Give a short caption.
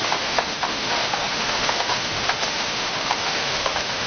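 Heavy rain pouring steadily onto roofs and a wet street, with scattered sharp ticks of drops striking close by.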